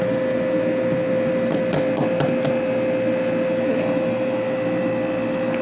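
A steady electrical hum with a quick run of four or five sharp clicks or taps about two seconds in.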